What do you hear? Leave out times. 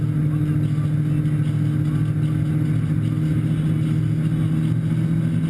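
Tow boat's engine running steadily at towing speed, a constant low drone over the rushing wash of its wake.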